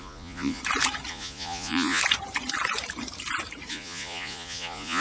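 Water trickling and splashing in a small backyard pond water feature, unevenly, with irregular swells.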